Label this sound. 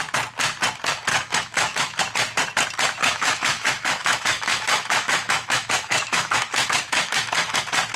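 clicking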